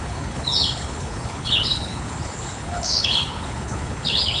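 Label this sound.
bird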